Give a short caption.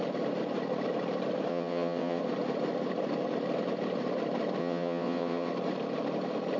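Sport motorcycle engines idling steadily.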